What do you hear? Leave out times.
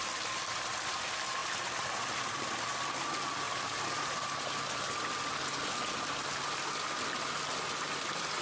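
3D-printed RC mini snow blower running flat out under a water-pumping load test, its electric motor and ABS-printed gearbox whining while the impeller throws a jet of water with a steady splashing hiss. The whine climbs slowly in pitch throughout.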